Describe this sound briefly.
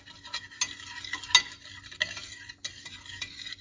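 Wire whisk stirring a dry cornmeal dredge in a glass baking dish.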